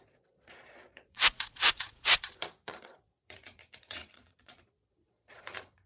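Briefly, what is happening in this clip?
Small hard-plastic toy kitchen pieces clicking, tapping and knocking together as they are handled: a toy knife, spoon, strainer and pot.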